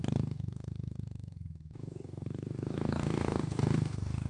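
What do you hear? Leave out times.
Honda Trail 125 (CT125) single-cylinder engine running through a Yoshimura Race Cyclone straight-through full exhaust.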